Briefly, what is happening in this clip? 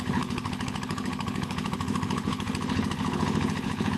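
Công nông farm tractor's single-cylinder diesel engine running continuously.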